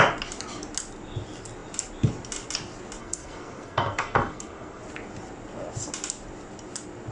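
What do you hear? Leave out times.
Wooden rolling pin rolling bread dough flat on a granite countertop, with scattered sharp knocks and clicks of the pin against the stone.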